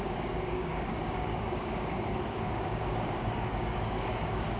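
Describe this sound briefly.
Interior noise of an Alstom Metropolis C830 metro train running through a tunnel: a steady rumble with a constant motor hum.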